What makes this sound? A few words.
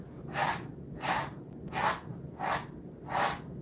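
dog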